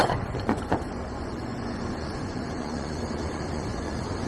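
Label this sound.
street traffic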